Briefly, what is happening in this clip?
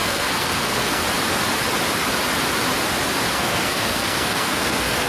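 Steady rushing of water from Twin Falls, a waterfall whose two streams tumble down stepped rock ledges. An even, unbroken hiss that does not change.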